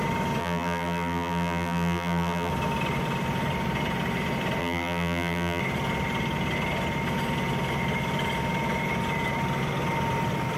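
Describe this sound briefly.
Borehole drilling rig running steadily while drilling: a loud, even engine drone with a constant high whine over it.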